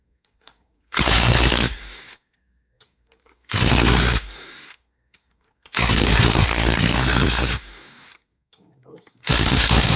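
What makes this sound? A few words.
impact wrench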